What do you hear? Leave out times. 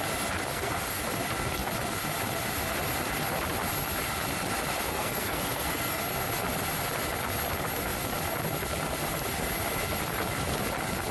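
Motorboat running steadily at speed across open water: engine drone under the rush of the churning wake, with wind buffeting the microphone.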